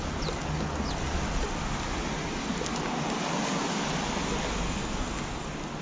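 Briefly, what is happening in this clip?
Steady outdoor hiss on the camera's microphone.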